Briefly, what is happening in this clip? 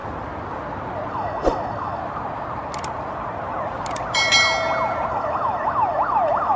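Fire engine siren on a fast yelp.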